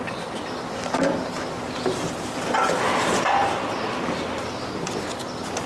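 A few sharp metal clinks and knocks as the discs and plates of a New Holland hay baler's slip clutch are handled and fitted onto its driveshaft: one about a second in, then two close together around three seconds.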